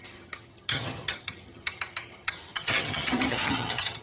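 A run of irregular light taps and clicks, the strokes of writing, starting about a second in.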